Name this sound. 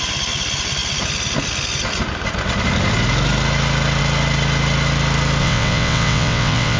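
engine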